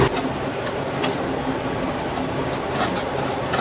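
A steady machine hum cuts off a moment in. After it come faint, scattered clicks and rubbing as a rubber hose and small plastic fittings are handled.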